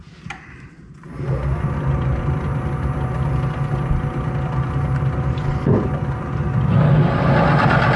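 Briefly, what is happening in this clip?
Wood lathe spinning a cast epoxy duck-call blank while a 5/8-inch twist drill bit in the tailstock chuck bores into it.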